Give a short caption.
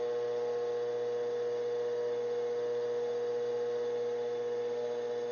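Electric potter's wheel motor running at a steady speed: a continuous, unchanging hum.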